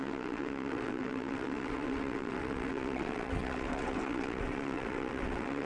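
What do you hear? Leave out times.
Steady mechanical hum of a running household appliance.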